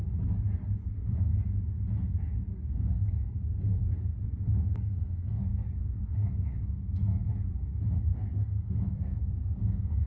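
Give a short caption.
Steady low rumble of a Standard Gauge Railway passenger train running at speed, heard from inside the carriage.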